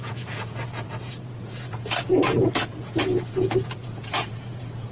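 A few quick, faint scratchy drawing strokes on paper on an easel board, clustered in the middle and the last coming a little apart from the others, over a steady low room hum.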